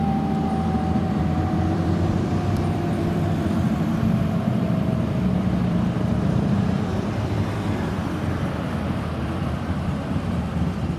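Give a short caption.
A fire engine's siren winding down.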